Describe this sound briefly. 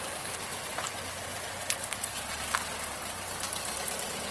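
Volkswagen Super Beetle's air-cooled flat-four engine, freshly rebuilt, pulling the car away.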